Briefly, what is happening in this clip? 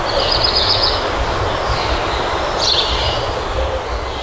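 Outdoor nature ambience.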